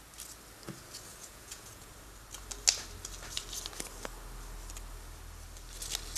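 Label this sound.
paper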